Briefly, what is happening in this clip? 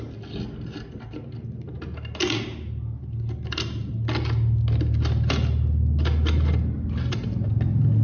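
Metal tweezers clicking, tapping and scraping against a dirt-crusted model car body.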